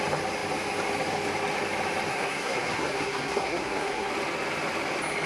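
Ninja food processor motor running steadily on its low setting, its blades mixing a herb-and-breadcrumb crust mix as butter is added.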